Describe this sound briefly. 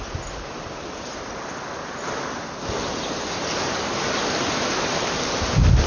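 A long sighing exhale of breath trailing off.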